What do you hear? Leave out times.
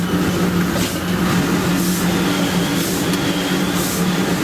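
Slovenian Railways 25-026 steam locomotive running, heard from the cab.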